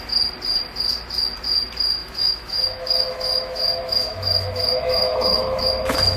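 Cricket chirping steadily at a little over three chirps a second, over a low hum. A faint steady tone comes in partway through, and a few clicks sound near the end.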